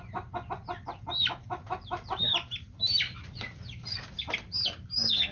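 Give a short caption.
Chickens squawking and clucking while being caught and handled for a vaccine injection: sharp falling squawks.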